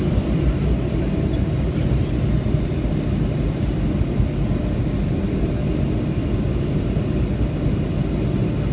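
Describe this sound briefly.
Steady low rumble inside the cabin of a Boeing 757-200 taxiing after landing: the engines at taxi idle and the wheels rolling along the taxiway.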